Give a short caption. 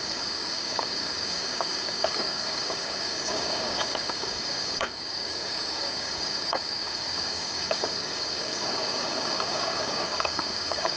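A steady, high-pitched chorus of crickets with no break.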